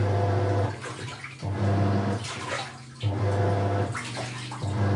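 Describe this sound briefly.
Toshiba Star Crystal Drum 5K washing machine in its wash cycle.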